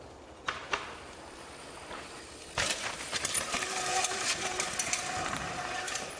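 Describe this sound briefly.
Downhill mountain bikes rattling and clattering down a rough forest trail, in three long passes with quieter stretches between.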